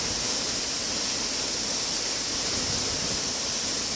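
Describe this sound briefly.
Waterfall with a heavy flow, water pouring down onto rock in a steady rushing hiss.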